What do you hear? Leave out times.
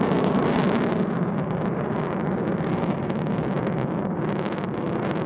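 Lockheed Martin F-35A's Pratt & Whitney F135 afterburning turbofan passing overhead in afterburner.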